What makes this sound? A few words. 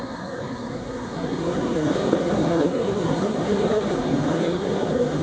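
3D printer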